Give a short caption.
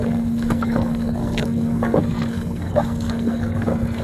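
Paddle strokes and splashes as an inflatable fishing packraft is paddled, with scattered small ticks and drips over a steady low hum.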